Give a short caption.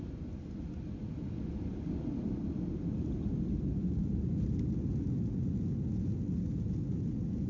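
Boeing 737's twin turbofan engines heard from inside the cabin over the wing, spooling up to takeoff power.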